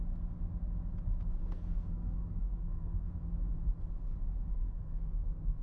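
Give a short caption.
BMW 530d E39's three-litre straight-six turbodiesel and its tyres on the road, heard from inside the cabin while driving: a steady deep engine drone over road rumble.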